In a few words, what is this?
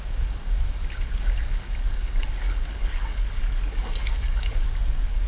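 canoe paddle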